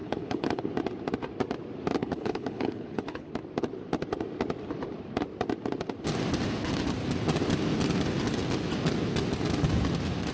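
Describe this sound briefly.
Aerial fireworks shells bursting in rapid succession with dense crackling.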